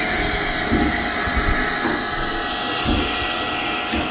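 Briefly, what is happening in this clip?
CoreXY 3D printer running a print: its fans give a steady whine while the stepper motors hum and shift in pitch as the print head moves back and forth. A few brief clicks are heard along the way.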